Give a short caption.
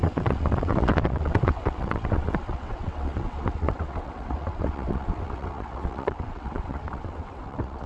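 Wind buffeting the microphone: a gusty low rumble that swells and eases.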